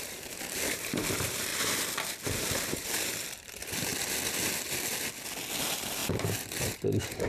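Plastic wrapping crinkling and crackling in irregular handfuls as it is pulled and bunched off a ring light.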